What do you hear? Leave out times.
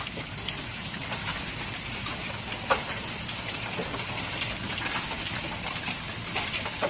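Rain mixed with hail falling on a concrete patio: a steady hiss with many small sharp ticks of stones and drops striking, and a few louder ticks.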